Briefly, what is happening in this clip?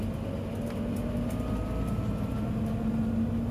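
Volvo B9TL double-decker bus heard from a passenger seat, its diesel engine and driveline running steadily at road speed. The engine note dips and climbs again a few times, with a thin whine rising alongside it as the bus pulls through the gears.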